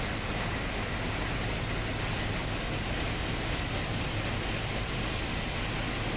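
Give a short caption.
Plasser FRM-85F track formation rehabilitation machine running, a loud, steady mechanical din with a low engine hum underneath.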